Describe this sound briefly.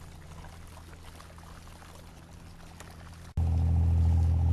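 Boat outboard motor running steadily with water washing past the hull.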